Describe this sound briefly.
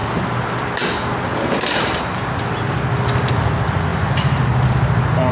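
A few sharp knocks and a short scraping rattle against the steel hull and hatch of a TKS tankette as a man climbs into its open hatch.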